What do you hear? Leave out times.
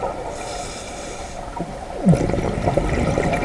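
Scuba diver breathing through a regulator underwater.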